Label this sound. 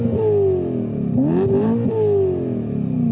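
car exhaust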